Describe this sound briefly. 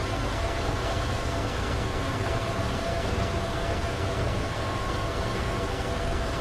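Gatwick airport people mover, a driverless rubber-tyred shuttle train, heard from inside the car while running along its guideway: a constant rumble with a steady multi-tone whine from the vehicle.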